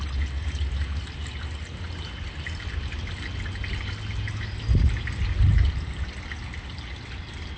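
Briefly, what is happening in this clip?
Water trickling and dribbling steadily into a small garden fish pond, with a few low rumbles now and then.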